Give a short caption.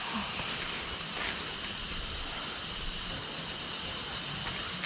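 Steady, high-pitched chorus of insects, with a few faint ticks.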